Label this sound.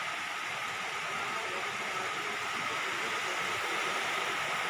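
rain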